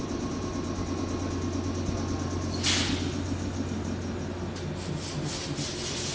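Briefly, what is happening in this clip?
A yellow JR West 115 series electric train humming steadily at the platform.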